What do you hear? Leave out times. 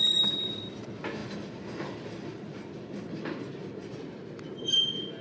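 Loaded centerbeam flatcars of a freight train rolling past: a steady low rumble of the wheels on the rails with high-pitched squeals.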